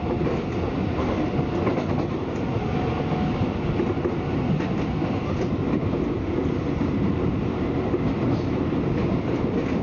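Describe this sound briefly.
Seibu Railway electric commuter train running, a steady rumble of wheels on rail with scattered clicks.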